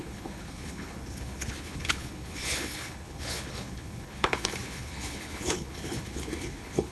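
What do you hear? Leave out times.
Bench chisel paring out a recess in a wooden block by hand: a few faint, sharp, irregularly spaced clicks and crunches as the edge cuts into the wood.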